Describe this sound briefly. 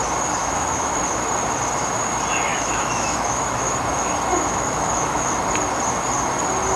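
Crickets chirring outdoors at night: a steady, continuous high trill over a faint background hiss.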